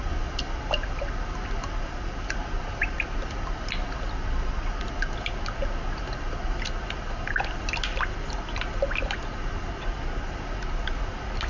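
Plastic spoon stirring a milky liquid in a plastic measuring jug: scattered light clicks of the spoon against the jug over soft wet squishing.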